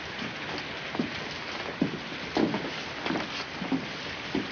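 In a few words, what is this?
rain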